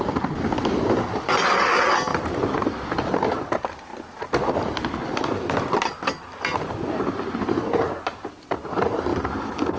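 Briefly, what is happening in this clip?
Skateboard wheels rolling back and forth on a plywood mini ramp, with repeated sharp clacks as the board's tail and trucks hit the deck and the ramp's edge during tricks.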